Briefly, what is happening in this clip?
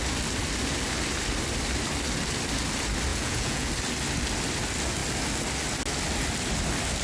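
Heavy rain pouring steadily.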